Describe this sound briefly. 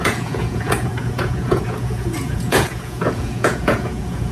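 A few faint, irregularly spaced light clicks and ticks over a low room hum.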